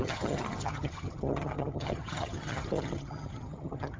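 A hooked fish thrashing and splashing at the surface beside a small aluminum boat as it is reeled in, the splashes thickest in the first three seconds. Wind rumbles on the microphone underneath.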